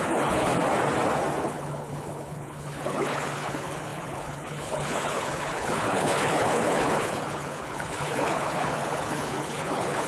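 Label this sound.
ocean waves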